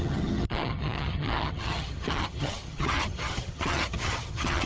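Rhythmic rasping strokes, about three every two seconds, of piray bish fish-poison plant being ground by hand. They begin after a sudden cut a little under a second in.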